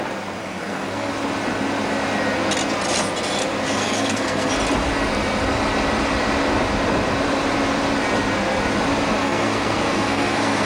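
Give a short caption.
Liebherr R962 Litronic hydraulic excavator running with a steady engine hum while its bucket scrapes and digs through stony soil.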